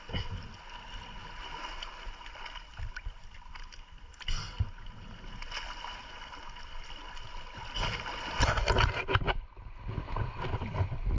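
Seawater sloshing and splashing around a camera held at the surface, with louder, busier splashing about seven and a half seconds in as a speared fish is lifted from the water.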